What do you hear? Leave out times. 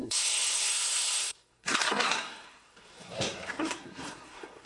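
Hand tools working on a BMW engine's underside: ratchet clicking, metal clinks and scrapes on the bolts and oil pan as the pan is taken off to reach the rod bearings.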